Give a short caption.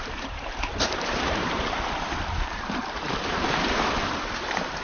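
Gentle sea waves washing against a rocky, pebbly shore, with wind buffeting the microphone and a few sharp clicks of footsteps on gravel and stone.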